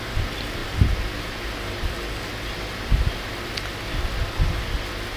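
Chopped garlic sizzling gently in hot olive oil in a wok, a steady hiss, while a wooden spatula stirs it, with a few soft low thumps.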